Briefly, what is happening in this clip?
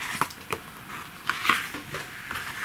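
Pages of a mediabook's bound booklet being turned by hand.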